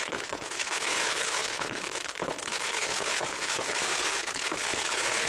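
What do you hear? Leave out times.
Fireworks display.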